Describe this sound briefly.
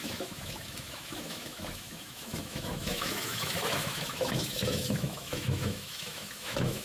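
Kitchen tap running into a stainless steel sink while spinach is swished and rinsed by hand in a bowl of water.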